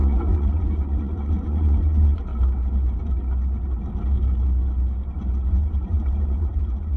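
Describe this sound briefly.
Heavy, fluttering wind rumble on the microphone of a camera moving at cycling speed on a mountain bike, over tyre noise from rolling on a forest road, with a few scattered light clicks.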